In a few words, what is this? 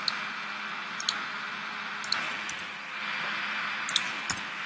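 computer mouse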